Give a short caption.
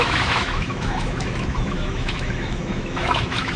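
Water sloshing and trickling in a shallow kiddie pool as a large dog moves in it and is washed.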